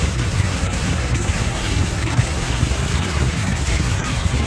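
Steady outdoor background noise with a strong, even low rumble and a soft hiss above it.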